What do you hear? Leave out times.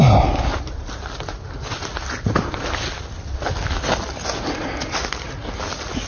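Footsteps rustling and crunching through dry fallen leaves and twigs, with scattered small snaps.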